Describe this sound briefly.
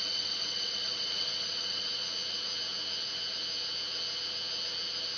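Hoover front-loading washing machine running on its delicate cycle: a steady motor hum with high whining tones that hold level throughout.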